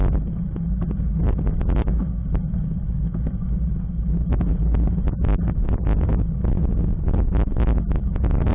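Mountain bike rolling fast over a gravel dirt road, picked up by a handlebar-mounted camera: a loud steady low rumble of wind and vibration with constant rattling and clatter from the bumps. The rattling eases for a few seconds after about a second, then comes back thick.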